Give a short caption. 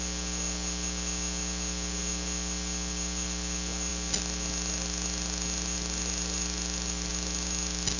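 Steady electrical mains hum with a stack of evenly spaced overtones and a thin high whine, at an unchanging level. No commentary or lane sounds come through over it: the programme sound has dropped out, leaving only the hum.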